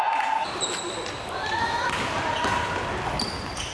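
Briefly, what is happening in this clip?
Live basketball game in a gymnasium: a ball bouncing on the wooden court with players' shouts and calls throughout.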